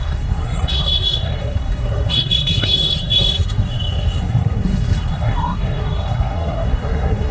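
Busy street ambience: a steady low rumble of traffic, with a vehicle horn honking twice, briefly about half a second in and longer around two seconds in. Faint voices are in the background.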